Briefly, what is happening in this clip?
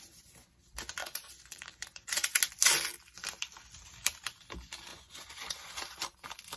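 Paper tea bag sachet being torn open and crinkled by hand, with scattered rustles and small clicks.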